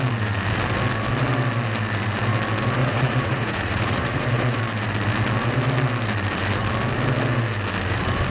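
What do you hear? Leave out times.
Parrot AR.Drone quadcopter's electric motors and propellers whirring close to the microphone in flight.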